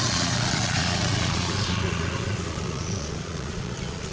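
A passing motor vehicle: steady engine and road noise, loudest in the first second or two and then fading away.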